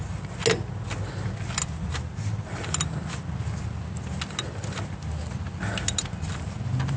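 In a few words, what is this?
ratchet wrench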